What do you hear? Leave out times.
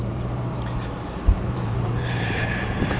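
Steady low hum of a sport-fishing boat's engine running.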